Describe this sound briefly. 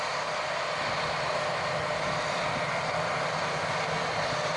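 John Deere T670i combine harvester running under load while cutting grain: a steady engine and threshing drone that grows louder as the machine passes close.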